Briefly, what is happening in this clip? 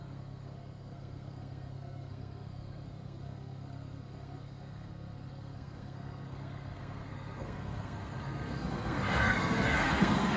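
Japanese level crossing alarm ringing steadily while the barrier is down.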